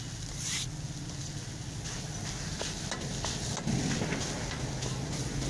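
Shredded chicken being scraped and gathered on a hot tawa with a wooden-handled metal scraper, over a faint sizzle. The scraper's blade clicks sharply against the griddle a few times about two and a half to three and a half seconds in.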